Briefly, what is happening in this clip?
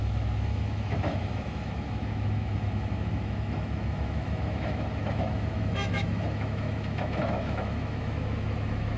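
Heavy diesel engine of a SHANTUI crawler bulldozer running steadily while working rock fill.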